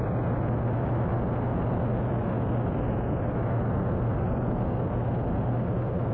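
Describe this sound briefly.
Cessna 182RG's six-cylinder Lycoming O-540 engine and propeller in cruise flight: a loud, steady low drone with a constant rush of wind over it.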